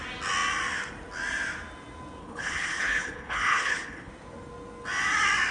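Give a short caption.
Crows cawing.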